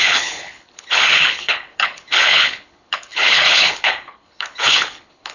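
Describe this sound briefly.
KitchenAid Pro Line cordless hand blender at speed 5, its four-prong blade chopping a thick, chunky mixture. It runs in about a dozen short bursts with pauses between.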